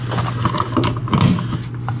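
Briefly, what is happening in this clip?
Wired duplex receptacle being pushed by hand into a plastic old-work box: irregular small clicks and scrapes of the outlet, its wires and the box, over a steady low hum.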